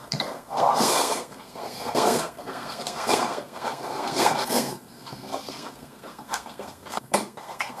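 Wooden chopsticks scraping and clicking against a takeout gyudon bowl held at the mouth, with rice being shovelled in and chewed: a string of rasping scrapes and small clicks.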